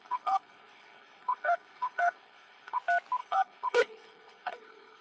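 Telephone keypad dialing: five short DTMF touch-tones at irregular intervals, each just after a brief single beep. About four seconds in there is a sharp click and a second one shortly after, then a faint steady tone on the line.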